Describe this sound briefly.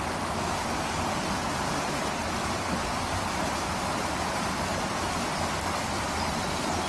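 Steady, even rush of white water in a stream channel.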